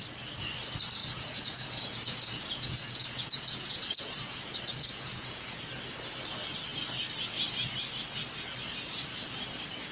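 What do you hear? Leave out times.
Small birds chirping in quick high clusters throughout.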